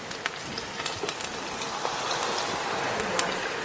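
Tempura-battered grunion deep-frying in hot oil: a steady sizzle with scattered crackles and pops.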